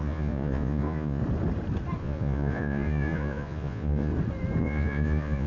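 Wind rumbling on a VHS camcorder microphone, with faint distant voices.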